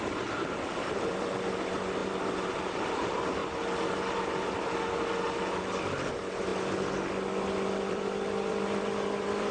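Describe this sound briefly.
Mazda race car's engine heard from inside the cockpit, running hard at high revs under power with the note slowly climbing.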